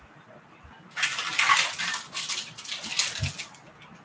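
Rummaging and crackly rustling of plastic packaging as a packaged fishing lure is picked out, starting about a second in and lasting about two seconds, with a dull thump near the end.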